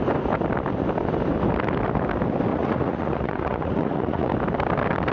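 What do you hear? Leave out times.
Steady wind rush on the microphone of a Yamaha YBR 125 motorcycle riding along a road.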